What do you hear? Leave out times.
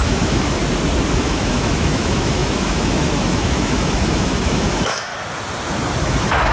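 A single shot from a Marlin 1895SS lever-action rifle firing a .45-70 Government round.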